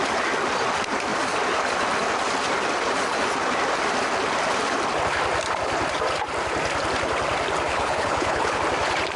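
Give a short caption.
Shallow forest stream flowing over rocks, a steady rush of water, with a few brief clicks over it.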